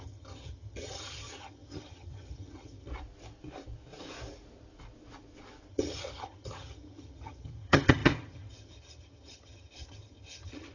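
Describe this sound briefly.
Wooden spoon stirring and scraping breadcrumbs as they toast brown in a frying pan, a soft, uneven scraping.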